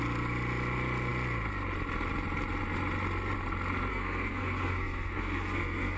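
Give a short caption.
Suzuki DR650's single-cylinder engine running steadily as the motorcycle rides along a gravel road.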